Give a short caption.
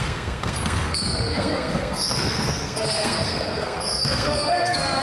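Basketball being dribbled and bouncing on a hardwood gym floor, with repeated sneaker squeaks and players' voices calling out. Everything echoes in a large gymnasium.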